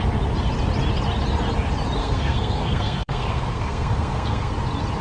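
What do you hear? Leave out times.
Several songbirds calling with short chirps and trills, over a low steady outdoor rumble.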